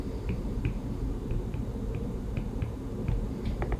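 Stylus tip tapping and ticking on a tablet's glass screen while numbers and units are handwritten. It is a string of faint, light clicks, about three a second, coming closer together near the end.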